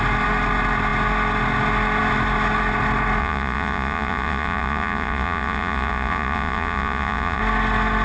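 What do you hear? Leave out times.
Racing kart's IAME Leopard 125cc two-stroke engine held at high, steady revs.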